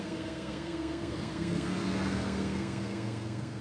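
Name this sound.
vehicle engine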